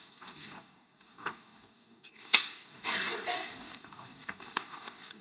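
Paper being handled close to a table microphone: a sharp knock about two and a half seconds in, then a short rustle, with a few faint clicks.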